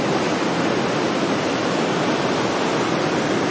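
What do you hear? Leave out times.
Ocean surf washing onto a sandy beach: a steady, even rush of water noise with no distinct wave crashes.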